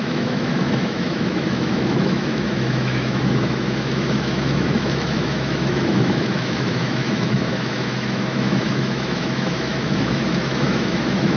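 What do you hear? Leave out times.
Steady rain on a moving car's windshield and body, mixed with tyre noise on the wet road and a low rumble, heard from inside the cabin.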